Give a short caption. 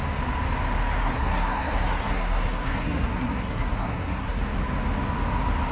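Honda CBR sportbike engine running at a steady, even pitch, heard from a camera mounted on the bike, with a rushing noise that swells a few times.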